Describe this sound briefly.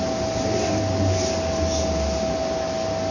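MTR M-Train running through a tunnel: a steady low rumble and a constant whine.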